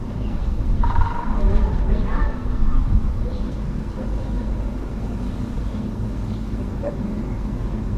from/behind window, Mladinska, Maribor, Slovenia - spring, woodpecker
16 March 2014, 10:04